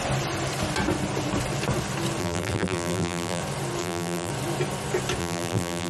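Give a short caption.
Wooden spoon stirring and scraping through a pot of frying leafy greens.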